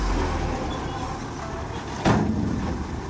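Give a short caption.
Diesel engine of a dump truck running while its tipper bed empties a load of soil.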